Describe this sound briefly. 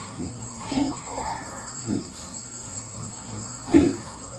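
Crickets chirping in a steady high trill.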